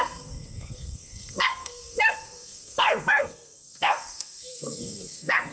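A puppy barking in high, short yips, about seven barks each sliding down in pitch, spaced unevenly with a pair close together near the middle.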